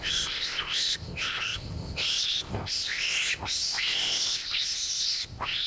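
Mongoose (garangan) calling: a rapid run of loud, raspy, high-pitched calls, several a second, merging into one longer call about four seconds in.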